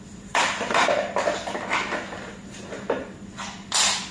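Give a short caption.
Robot vacuum parts being handled and washed in a plastic basin of water: a string of short clicks, knocks and rustles.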